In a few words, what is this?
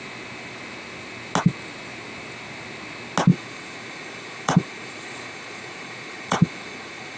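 computer mouse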